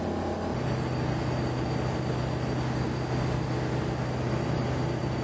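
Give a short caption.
Flight Design CTSW light-sport aircraft's Rotax 912 four-cylinder engine and propeller heard from inside the cabin: a steady drone in flight.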